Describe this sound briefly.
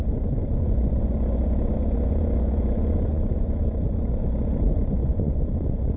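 BMW R1250GS Adventure's 1254 cc boxer twin running steadily with a low engine note as the bike rolls slowly over sand.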